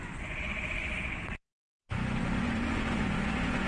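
A vehicle engine running steadily nearby, a low even hum that starts abruptly after a brief dead gap about one and a half seconds in; before the gap there is only a quieter outdoor background.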